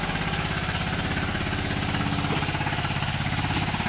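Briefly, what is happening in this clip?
Engines of wooden fishing boats running steadily on the river, a low even hum, with a few short knocks.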